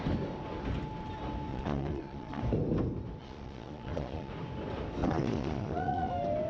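Bowling ball dropped onto the wooden lane about two and a half seconds in, rolling down it with a low rumble and striking the last standing pin for a spare about five seconds in, over the steady rumble and clatter of balls and pins on neighbouring lanes.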